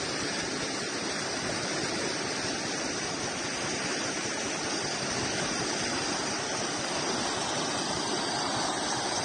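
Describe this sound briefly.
Floodwater of an overflowing stream rushing and churning, a steady rush of water.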